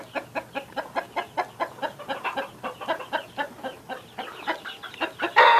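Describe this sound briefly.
Hand-milking a cow.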